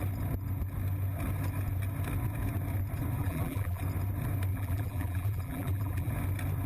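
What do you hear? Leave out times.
Steady low rumble of riding a bicycle, picked up by a camera mounted on the seat post: wind and road vibration through the mount, continuous and unchanging.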